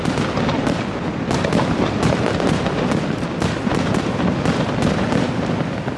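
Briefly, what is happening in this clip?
Aerial fireworks display.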